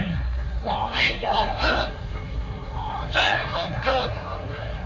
Shuntian Rd., 順天里 Dajia Dist. - Walking on the road
temple fair, Walking on the road
Taichung City, Taiwan